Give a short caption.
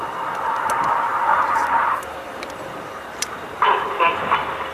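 Red Arrows BAE Hawk T1 jets' turbofan engines heard in a low-level display pass: after a quieter stretch.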